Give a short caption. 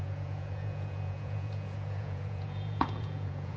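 Stainless-steel idli stand and steamer pot knocking and clinking as they are handled with a cloth.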